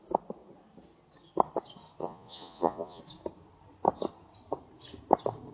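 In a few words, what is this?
footsteps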